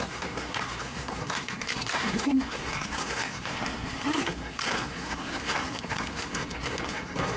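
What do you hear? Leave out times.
Fabric rustling and scratchy crackles of hook-and-loop Velcro as the grid's edges are pressed into the softbox rim.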